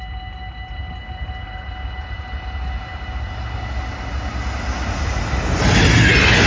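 NS ICM 'Koploper' electric intercity train approaching and passing close by at speed: a rumble of wheels on rail that grows steadily louder, swelling into a loud rush about six seconds in as the carriages go past.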